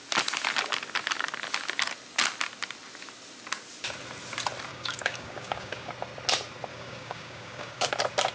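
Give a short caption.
Plastic meal-kit packaging handled and emptied: bags crinkling, rattling and clicking in repeated bursts, with vegetables tipped from a plastic bag into a pan of soup.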